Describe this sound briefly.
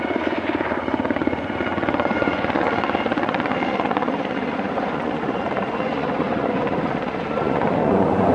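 Helicopter running, fading in from silence and growing steadily louder, with a rapid, even beat of rotor blades over a pitched engine whine.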